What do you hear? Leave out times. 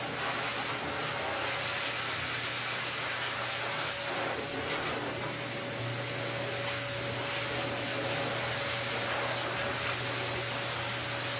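A hose-type pet grooming dryer blowing steadily, a loud rush of air over a constant motor hum and whine, as it dries a dog's curly coat.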